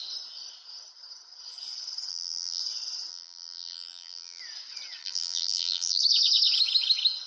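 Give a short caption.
Chirping animal calls.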